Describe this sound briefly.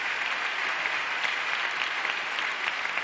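Large concert-hall audience applauding steadily after an opera aria.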